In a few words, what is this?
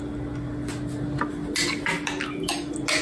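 kitchenware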